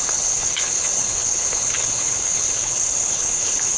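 Crickets trilling steadily in a grassy field, a constant high-pitched chorus, with one faint click about a second in.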